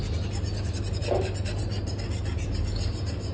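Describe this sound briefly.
Wire whisk scraping rapidly and steadily against the bottom of a metal kadai as it stirs thick white sauce.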